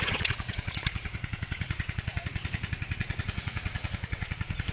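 A small engine running steadily at idle, a fast, even low pulsing. A brief noisy burst comes right at the start.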